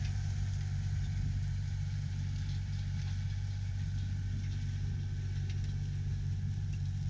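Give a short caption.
Allis-Chalmers 4W-305 tractor's six-cylinder diesel engine running steadily under load, pulling a disk ripper through the soil.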